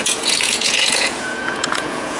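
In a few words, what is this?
dried orange peel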